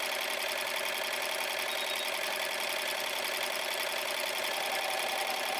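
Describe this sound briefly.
Sewing machines running steadily.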